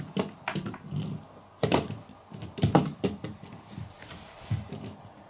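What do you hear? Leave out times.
A plastic K'nex toy car handled on a wooden tabletop.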